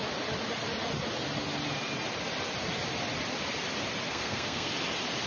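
Steady rushing of a small waterfall pouring onto rocks and into the stream below, an even, unbroken noise. The sound drops out for a moment right at the start.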